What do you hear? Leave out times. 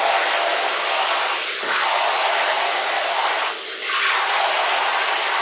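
Handheld shower head spraying water steadily onto a child's head and shoulders, rinsing shampoo out of his hair.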